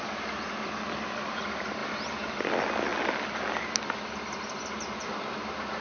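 Steady low hum of a passing fire boat's engine across the water, with a brief rush of noise about two and a half seconds in and a few faint high chirps soon after.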